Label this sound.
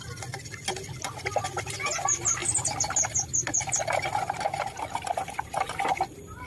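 spray gun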